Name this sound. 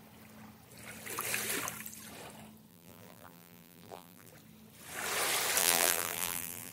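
lake waves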